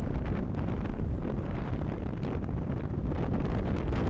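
Wind buffeting the microphone of a camera riding along on a bicycle: a loud, steady low rumble.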